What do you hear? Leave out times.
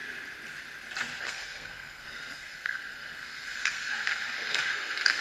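Ice hockey play in a rink: skates scraping and hissing on the ice, with several sharp clacks of sticks and puck.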